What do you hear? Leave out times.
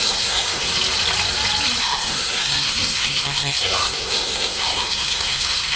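Food frying in hot oil in a steel wok over a wood fire: a steady sizzle.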